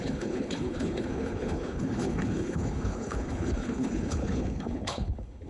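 Scratch-built N-scale narrow-gauge model steam locomotive and its wagons running on the track: a faint hum with light, irregular clicking, cutting off about five seconds in.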